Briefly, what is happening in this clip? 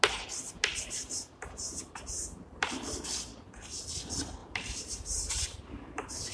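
Chalk writing on a chalkboard: a run of short scratchy strokes.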